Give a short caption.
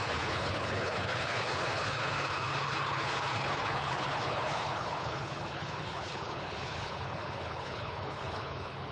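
Boeing 737-700's CFM56-7B jet engines running loud as the airliner rolls down the runway after landing, gradually fading.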